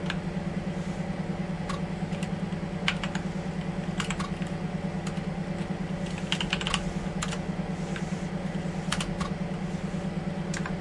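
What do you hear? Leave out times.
Keystrokes on a computer keyboard, typed in irregular runs of clicks, over a steady low hum.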